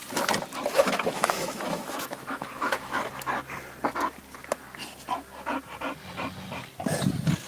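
French bulldog panting, its head inside a plastic flower pot, with faint scuffs and clicks of paws and the pot on gravel.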